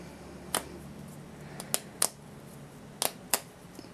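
About six short, sharp clicks at irregular intervals, some in pairs, over a quiet room background.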